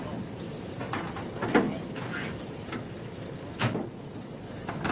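Irregular knocks and bangs around a livestock truck's stock crate, about seven in a few seconds, with a short hiss in the middle.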